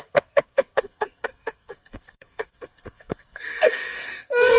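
A man laughing in a fast, rhythmic run of short ha-ha bursts, about six a second, that fades away. A short steady held tone comes in near the end.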